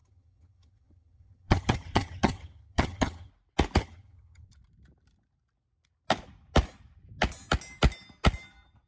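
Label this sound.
pistol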